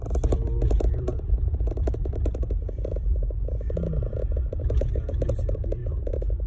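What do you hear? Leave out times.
Truck driving on a rough logging road, heard from inside the cab: a steady low rumble of engine and tyres with continuous rattling and clatter.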